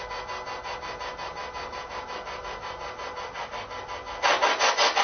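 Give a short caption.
Spirit box, a radio sweeping rapidly through stations, giving a fast, even, rasping chop of static over a few steady tones.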